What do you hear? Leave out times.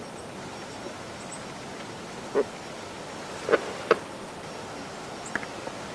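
Outdoor field ambience: a steady hiss with a faint, thin, high insect drone, broken by a handful of short, sharp clicks and taps.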